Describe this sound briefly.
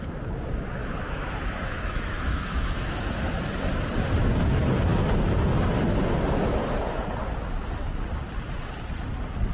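Sea waves breaking and washing up a pebble beach and against rocks.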